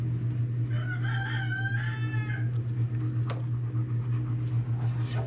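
A rooster crowing once, about half a second in: one call in two parts lasting nearly two seconds. A steady low hum runs underneath, with a couple of faint clicks later on.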